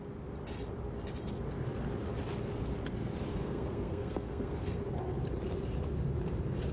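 Several short hisses of aerosol lubricant sprayed onto a rail switch machine's lock dog and gear teeth, about half a second in, one and a half seconds in, four and a half seconds in and at the end, over a steady low vehicle-like rumble with a hum that grows slowly louder.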